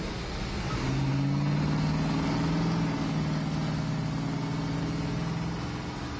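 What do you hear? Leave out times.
1963 Dodge Polara's 426 Max Wedge V8 heard from inside the cabin while driving.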